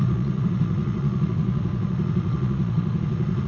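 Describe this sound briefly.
The 1 hp, 110 V electric motor of a homemade 2x72 belt grinder on its first test run, switched on and running with a steady hum.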